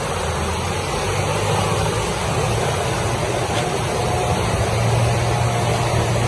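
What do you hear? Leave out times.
Steady rush of fast-flowing river water, the stream running high after heavy rain.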